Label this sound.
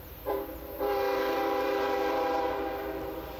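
train horn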